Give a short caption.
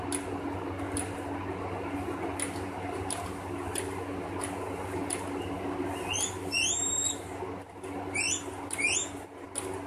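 Guinea pigs rustling through and chewing hay, with many small clicks of crunching stems.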